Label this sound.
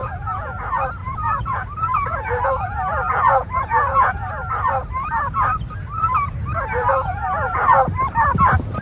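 hound pack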